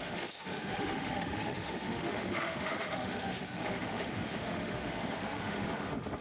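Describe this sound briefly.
Mitsubishi Grendia forklift's engine running as the forklift drives on its automatic transmission, the engine note rising and falling steadily throughout.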